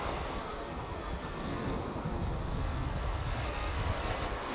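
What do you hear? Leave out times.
Small waves breaking and washing over the shallows, with wind buffeting the microphone in a low rumble that swells and eases a few times.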